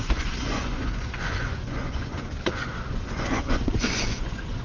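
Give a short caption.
Mountain bike riding along a dirt trail: wind buffeting the microphone over a steady low rumble of tyres on the ground, with scattered light clicks and rattles from the bike.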